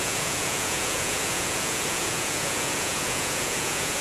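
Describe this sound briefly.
Heavy rain pouring down, a constant, even hiss with no breaks.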